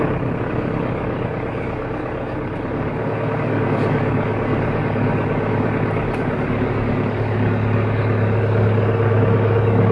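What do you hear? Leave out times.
John Deere 6200 tractor's four-cylinder turbo diesel idling, heard from inside the cab.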